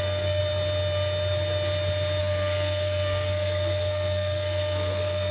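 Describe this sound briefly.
Jeweller's handheld rotary tool (micromotor handpiece with a small bur) running steadily on a gold bangle: a continuous whine of several steady tones over a low hum.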